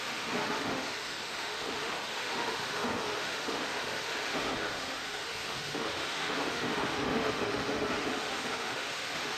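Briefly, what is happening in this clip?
Handheld sparkler gun burning, with a steady hissing spray of sparks.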